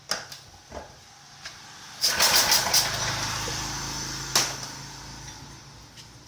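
Small single-cylinder stationary engine of the GX160 type, fitted with a CDI ignition, being pull-started: a few sharp clicks from the recoil rope, then about two and a half seconds in it catches with a loud burst and runs, its sound fading over the following seconds. It is hard-starting while its ignition timing is being reset by shifting the flywheel magnet.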